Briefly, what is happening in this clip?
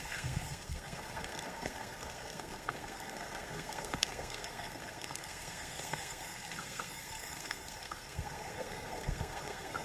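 Muffled underwater sound picked up by a diving camera in its housing: a scuba diver's exhaled bubbles gurgling in irregular low rumbling bursts, over a steady faint hum with a few scattered clicks.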